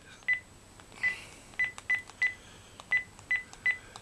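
Telephone keypad beeping as a phone number is dialed: about a dozen short beeps, all at the same pitch, one per key press at an uneven pace.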